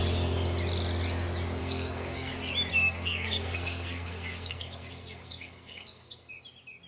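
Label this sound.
birds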